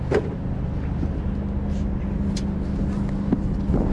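Steady low rumble with a constant hum from a running vehicle engine, with a few short rustles and clicks as a shoe box is opened and a sneaker is unwrapped from a cloth bandana.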